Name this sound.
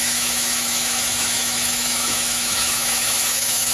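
frying food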